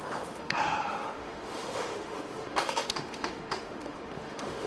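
Cutlery clinking against the pot and bowls while eating, with several short, scattered clinks.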